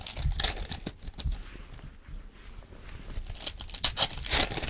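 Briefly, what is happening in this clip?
Foil wrapper of a Marvel Bronze Age trading-card pack crinkling and being torn open, in irregular bursts of rustling.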